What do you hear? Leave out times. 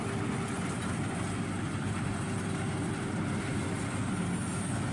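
World WD102 rice combine harvester running steadily while harvesting, its engine and threshing machinery making a continuous loud mechanical din.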